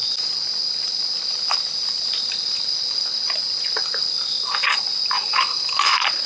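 Crickets chirping steadily in a continuous high-pitched drone. A few short, sharp clicks and crunches stand out over it, once about one and a half seconds in and several times near the end.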